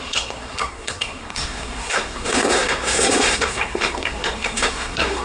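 Eating at a table: chopsticks clicking and scraping against dishes, with a louder stretch of noodle slurping and chewing about two and a half seconds in.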